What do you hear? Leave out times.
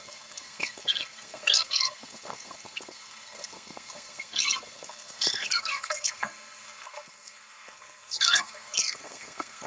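Water pouring and splashing in a plastic tub as a wet kitten is bathed, with the kitten giving short high-pitched mews again and again.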